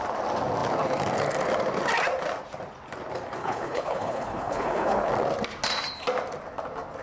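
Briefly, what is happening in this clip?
Skateboard wheels rolling over wooden planking with a steady rumble, broken by sharp clacks and knocks of the board hitting the deck during tricks.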